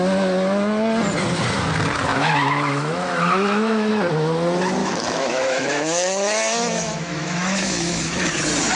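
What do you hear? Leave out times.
Rally cars' engines revving hard, the pitch climbing and dropping again and again through gear changes and lifts, with tyres squealing and skidding as the cars slide through bends.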